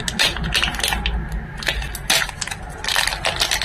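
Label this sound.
plastic bag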